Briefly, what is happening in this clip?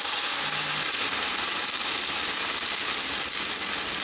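Butter sizzling under a sandwich of buttered bread frying in a nonstick pan, just after it has been flipped. A few soft handling sounds come first.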